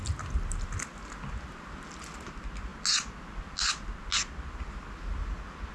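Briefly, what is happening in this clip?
Chopsticks and a plastic ladle handling noodles in a cup ramen bowl: soft knocks and wet noodle sounds.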